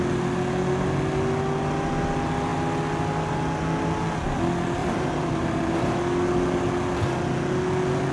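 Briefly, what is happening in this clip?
Racing-engine sound for the motorized diecast race cars.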